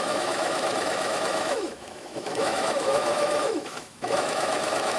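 Electric domestic sewing machine stitching a seam in three short runs, stopping twice briefly. Its motor whine climbs in pitch as each run gets up to speed and drops as it slows to a stop.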